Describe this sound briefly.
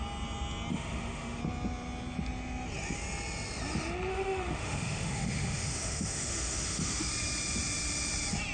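Huina 1593 RC excavator's small electric motors whining in several spells as it swings its cab and works its arm and bucket, each whine steady with a short rise and fall at start and stop.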